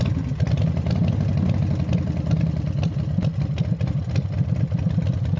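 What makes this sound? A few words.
motor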